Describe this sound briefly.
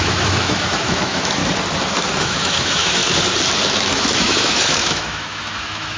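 Model trains running on a layout.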